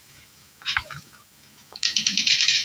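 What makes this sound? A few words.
rustling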